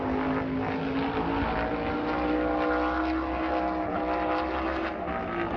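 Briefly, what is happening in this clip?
Winged sprint car's V8 engine running hard around the oval on a qualifying lap, its pitch rising and falling with the straights and turns.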